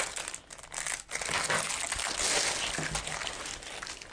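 Plastic piping bag crinkling and rustling in irregular crackles as marshmallow is squeezed out of it.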